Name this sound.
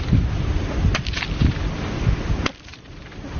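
whip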